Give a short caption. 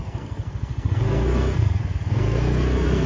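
Motorcycle engine pulsing at low revs.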